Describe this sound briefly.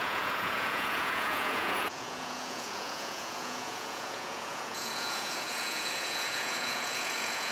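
Heavy-haulage truck's diesel engine running, with road and traffic noise.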